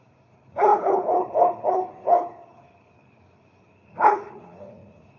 Dog bark, Open window, Human movements, -23LUFS
Recorded in Budapest (Hungary) with a Zoom H1.
ambience, animal, bark, barking, cricket, distant, dog, field-recording, growl, growling, human, movement, night, rumble, sigh, talk, traffic, window